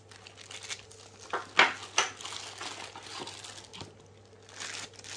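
Plastic packaging bags crinkling and rustling as plastic-wrapped power adapters are handled, in irregular crackles. The sharpest crackle comes about one and a half seconds in, and the rustling gets busier near the end.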